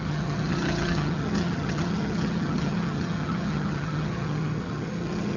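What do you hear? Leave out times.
Hydraulic power unit running steadily, driving the PumpTrax well pump puller's stacked hydraulic drive heads.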